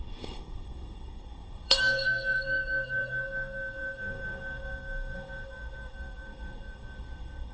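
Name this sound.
singing bowl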